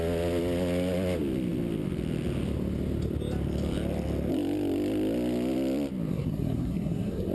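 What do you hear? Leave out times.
450cc four-stroke motocross bike's single-cylinder engine at race pace, its revs climbing and dropping over and over as the throttle is worked through the gears.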